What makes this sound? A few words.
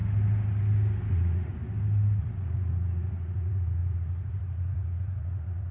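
engine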